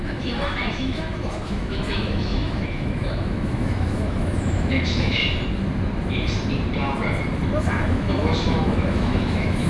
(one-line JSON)
{"title": "Yangpu District, Shanghai - The elderly and children", "date": "2013-11-25 12:52:00", "description": "The elderly and children, from Xinjiangwancheng station to Wujiaochang station, Binaural recording, Zoom H6+ Soundman OKM II", "latitude": "31.32", "longitude": "121.50", "altitude": "7", "timezone": "Asia/Shanghai"}